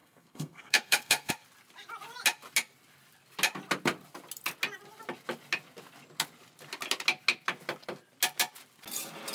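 Construction work: short clusters of quick, sharp clicks and knocks, several strikes at a time, recurring every second or so with quieter gaps between.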